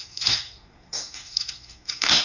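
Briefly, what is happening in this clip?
Carving knife shaving a small wooden branch: many short slicing cuts at an uneven pace, some coming in quick runs, with short gaps between.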